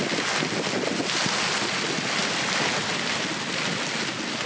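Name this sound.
creek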